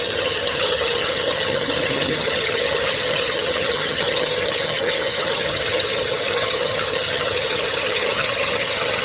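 Tap water running steadily into a plastic bucket of aquarium sand, splashing onto the cloudy, churned-up water as the sand is rinsed.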